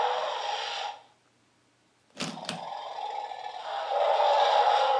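Mattel Roarivores Triceratops toy's recorded roar played through its small built-in speaker. One growly roar fades out about a second in. After a short pause come two clicks and a second roar.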